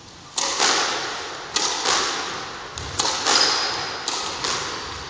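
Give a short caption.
Squash rally.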